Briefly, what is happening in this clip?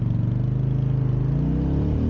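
Benda BD300-15 motorcycle engine running under way.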